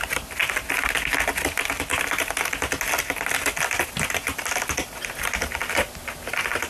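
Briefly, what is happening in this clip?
Cat clawing a round corrugated-cardboard scratcher.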